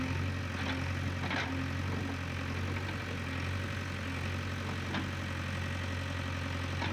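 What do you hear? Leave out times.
JCB 3DX backhoe loader's four-cylinder diesel engine running steadily while the backhoe digs and moves soil, with several short metallic clanks from the arm and bucket scattered through.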